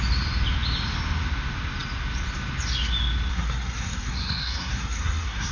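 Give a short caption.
Outdoor ambience.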